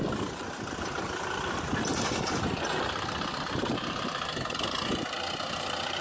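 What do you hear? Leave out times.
Kubota M6040SU tractor's four-cylinder diesel engine running as the tractor works a dozer blade through soil, its note rising and falling with load.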